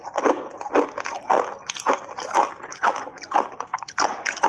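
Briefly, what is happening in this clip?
Thin block ice coated in matcha powder being bitten and chewed: rapid, dense crunching and crackling.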